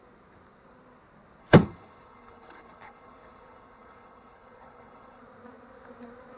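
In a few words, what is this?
honey bees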